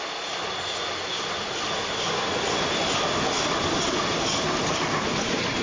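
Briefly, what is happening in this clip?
Steam-hauled passenger train with a 141 R locomotive rolling through a station.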